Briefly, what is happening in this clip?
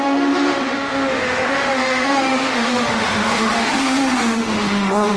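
Škoda Felicia Kit Car race engine revving hard, its pitch repeatedly rising and falling as it accelerates and lifts through hairpins.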